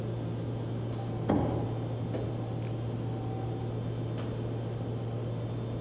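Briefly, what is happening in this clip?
Dahlih MCV-1450 CNC vertical machining center going through a tool-change cycle.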